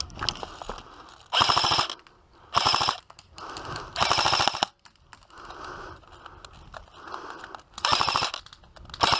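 Airsoft rifle firing full-auto in five short bursts, each a rapid run of clicks lasting under a second, with quiet gaps between them.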